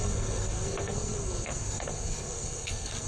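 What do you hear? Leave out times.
Steady high-pitched chorus of insects, with scattered small clicks as autumn olive berries are plucked and drop into a plastic bowl.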